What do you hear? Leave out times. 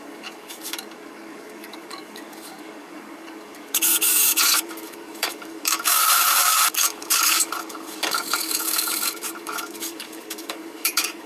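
Steel parts being handled and fitted on a steel welding table: scattered metallic clicks, taps and knocks over a steady low workshop hum.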